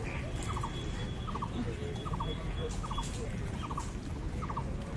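A bird repeating a short, quick three-note call over and over, a little more than once a second, over a steady low rumble.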